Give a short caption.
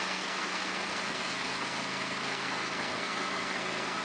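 Gasoline-engine pressure washer running at a steady speed, the small engine's drone mixed with the hiss of the soap spray from the wand.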